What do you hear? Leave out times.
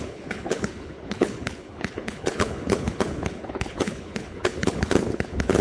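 Funke Corolla-Blue 30 mm firework compound firing shot after shot.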